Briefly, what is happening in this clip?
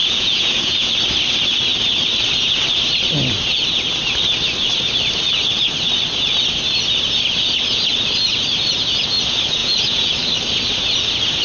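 Thousands of day-old chicks peeping together: a dense, continuous chorus of high, short, falling cheeps.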